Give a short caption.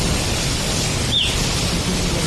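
Outdoor background with birds chirping.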